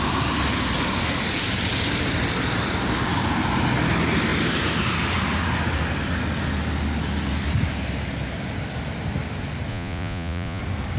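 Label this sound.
road traffic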